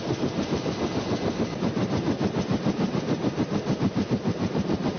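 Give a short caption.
UH-1 Huey helicopter's two-bladed main rotor beating in a rapid, even chop.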